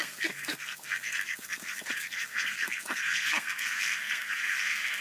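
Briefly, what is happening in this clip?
Flock of mallard ducks calling.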